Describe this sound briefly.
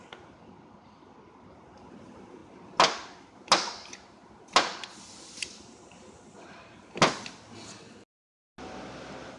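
Irregular metal clanks and knocks from hand work on a car's front suspension parts, some strikes ringing briefly like struck steel.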